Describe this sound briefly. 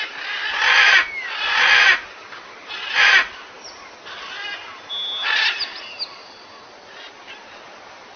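Forest ambience of wild birds calling and chirping again and again, with a few short gliding chirps.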